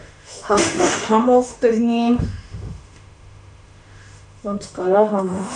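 A woman talking in short phrases, with a dull low thump about halfway through.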